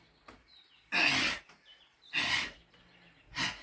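A man breathing hard from burpees, out of breath: three loud, harsh breaths about a second and a quarter apart.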